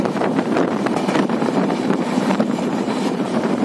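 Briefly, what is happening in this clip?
Train running at speed, heard from beside the coach: a steady rush of wind on the microphone mixed with the rumble of the train.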